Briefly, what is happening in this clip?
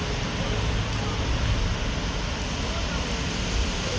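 Wind buffeting the microphone in irregular gusts, over a steady hiss of distant road traffic.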